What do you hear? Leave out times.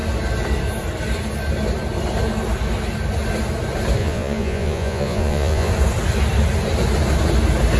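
Autorack freight cars rolling past, their steel wheels clattering steadily over the rails with a continuous low rumble.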